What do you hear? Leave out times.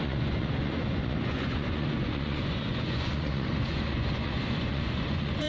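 Road and engine noise inside a moving Maruti car.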